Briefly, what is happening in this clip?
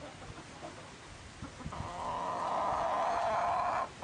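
Bantam roosters crowing.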